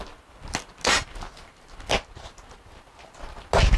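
Cardboard shipping box being opened, a blade working through its packing tape: two short sharp scrapes about a second apart, then a longer, louder rasp near the end.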